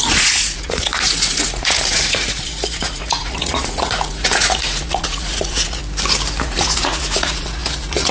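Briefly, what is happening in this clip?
Close-up wet licking on a clear glass saucer: the tongue sliding, smacking and squeaking on the glass in a dense, continuous run of small clicks. A colored pencil is scratching on paper at the same time.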